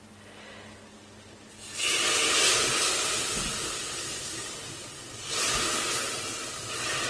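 Asparagus broth poured into a hot butter-and-flour roux, hissing and sizzling. The hiss starts suddenly about one and a half seconds in and fades, then rises again about five and a half seconds in as more broth goes in.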